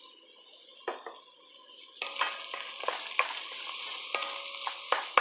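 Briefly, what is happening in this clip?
Diced vegetables sizzling in a hot enamelled pot as flour is stirred in with a wooden spoon, the first stage of a roux.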